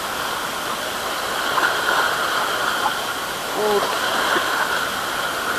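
Shallow surf washing and fizzing over a rocky reef flat, a steady hiss of water, with one short falling voice sound from the angler about four seconds in.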